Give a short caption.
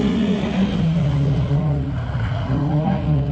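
Mini Cooper R50 race car's four-cylinder engine running hard.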